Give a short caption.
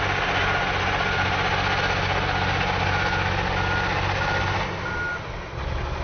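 Crawler bulldozer's diesel engine running steadily, with its reverse alarm beeping in several stretches.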